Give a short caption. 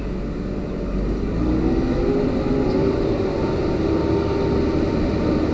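Diesel engine of a backhoe loader coming closer, getting steadily louder as it draws near and passes.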